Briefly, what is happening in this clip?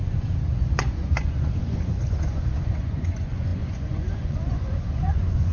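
Wooden practice weapons knocking against round shields and each other in sparring.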